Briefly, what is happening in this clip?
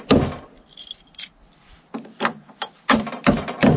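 Galvanized 3/8-inch carriage bolts clinking and knocking together in a hand.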